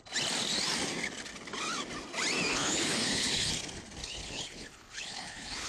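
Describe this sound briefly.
ARRMA Kraton 6S RC monster truck's brushless electric motor whining up in pitch in repeated throttle bursts as the truck accelerates, with its tyres hissing on loose dirt.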